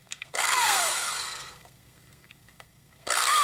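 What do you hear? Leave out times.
Light scattered clicks and knocks of handling.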